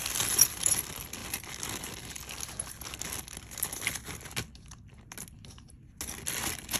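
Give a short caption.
Clear plastic zip-top bag crinkling as a handful of small metal jewelry pieces is dropped into it, with light metallic clinks.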